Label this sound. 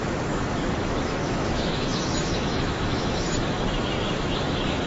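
birds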